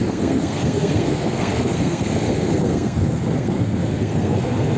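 Wind buffeting the microphone at the seashore, a steady low rumble that covers everything else.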